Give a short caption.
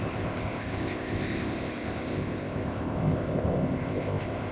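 Steady wash of surf on the beach, mixed with wind noise on the microphone.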